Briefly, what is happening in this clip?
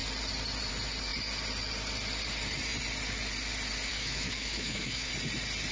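Electric angle grinders running steadily as they grind steel workpieces: a continuous hiss with a faint high whine over a low rumble.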